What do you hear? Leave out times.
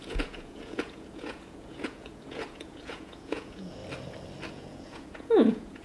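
A person biting into and chewing a mouthful of octopus ceviche with cucumber and avocado: a string of small, irregular crisp crunches.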